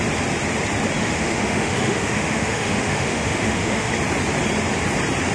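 Shallow rocky stream running, a steady rush of water that does not change.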